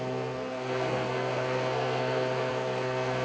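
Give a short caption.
Twin piston-engine Shrike Commander heard from the cockpit in flight.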